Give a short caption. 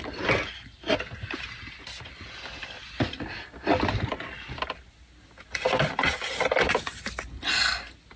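Rummaging through makeup and containers: irregular knocks, clacks and rustling as items are handled and moved about.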